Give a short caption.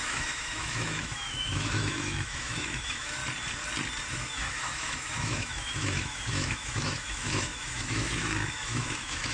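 Handheld electric mixer running, its twin beaters creaming butter and sugar in a plastic bowl: a steady high motor whine that wavers slightly, over an uneven low churning.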